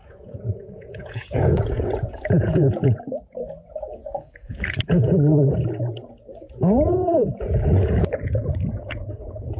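Underwater gurgling and bubbling heard through a submerged camera, with muffled low rumbles and pitched sounds that glide up and then down, strongest about two and a half seconds in and again around six and a half to seven and a half seconds in.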